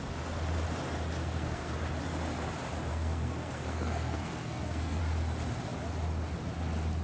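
Sportfishing boat running fast through choppy water: a low engine drone that swells and fades, over splashing wake and wind noise.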